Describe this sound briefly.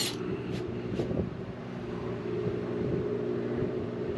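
Cordless drill pre-drilling pilot holes through thin hardboard: a high motor whine in two spells, changing pitch a few times.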